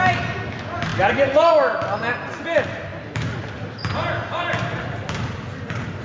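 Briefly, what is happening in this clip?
Basketball game sounds in a large gym: a ball bouncing on the hardwood floor, with knocks and short squeaks from play and the voices of players and spectators echoing in the hall.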